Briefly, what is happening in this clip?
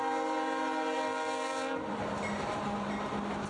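A CSX diesel locomotive's air horn, a chord of several tones, sounds long, long, short, long, the pattern of the grade-crossing signal.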